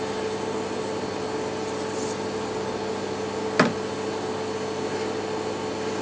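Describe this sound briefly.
A steady electrical hum with a faint hiss, broken by two light clicks.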